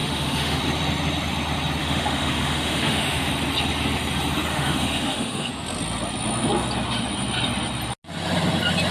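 Crawler bulldozer's diesel engine running steadily under load as it pushes a pile of rocks with its blade, with a few small knocks of rock. The sound drops out for an instant a little past eight seconds in.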